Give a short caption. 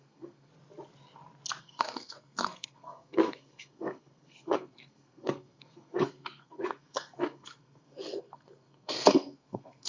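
Close-up chewing and wet mouth sounds of someone eating spicy pork curry and rice by hand.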